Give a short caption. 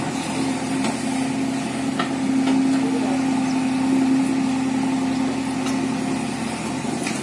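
Diesel engine idling steadily, a low even hum with a few faint clicks.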